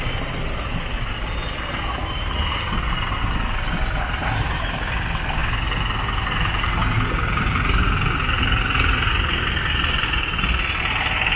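Road traffic passing close by: a lorry and cars driving past, a steady mix of engine rumble and tyre noise.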